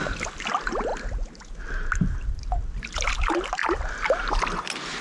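Water splashing and gurgling around a kayak, a scatter of small, irregular splashes.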